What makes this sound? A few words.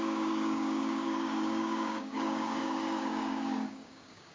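steam whistle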